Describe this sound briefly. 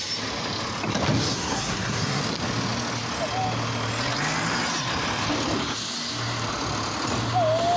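Automated side-loader garbage truck's engine running, its revs rising and falling several times, with air-brake hisses and short, high squeals at intervals.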